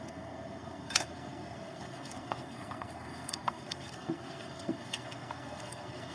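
A pestle grinding wet peanut sauce in a ceramic plate: one sharp knock about a second in, then light scattered taps and scrapes, over a steady background hum.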